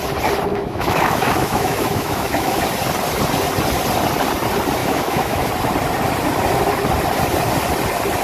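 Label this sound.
train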